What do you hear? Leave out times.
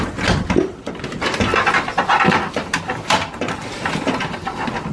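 Gloved hands unplugging power-supply cable connectors inside a steel computer case: a run of irregular clicks, taps and rustling.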